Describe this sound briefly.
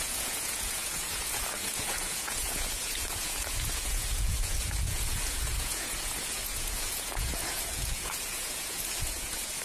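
Steady rain falling, with many individual drops ticking close by over an even hiss.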